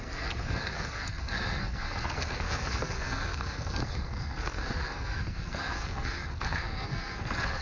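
Enduro mountain bike riding a rough trail: a steady rush of wind on the microphone and tyres on dirt, with frequent short knocks and rattles from the bike over the terrain.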